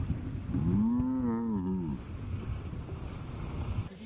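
Wind rushing over the microphone and snowboards sliding on packed snow, with one drawn-out vocal yell about a second in that rises and falls in pitch.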